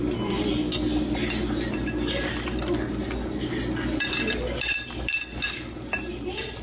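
Ceramic plate clinking several times against the rim of a large cooking pot, sharp clinks that ring briefly, as pork cracklings are tipped off it into the soup. A steady hum runs beneath and fades out just before the clinks.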